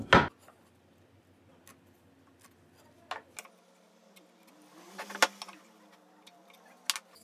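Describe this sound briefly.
A wooden jig and pen handled against a wooden table leg: scattered sharp wooden knocks and clicks.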